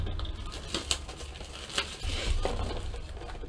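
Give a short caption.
A cardboard box of football trading cards being torn open and handled, with foil card packs crinkling, in an irregular run of rustles and small sharp clicks.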